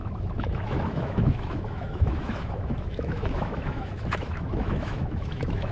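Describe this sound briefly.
Water splashing and lapping around a kayak, with wind buffeting the microphone and many scattered small knocks.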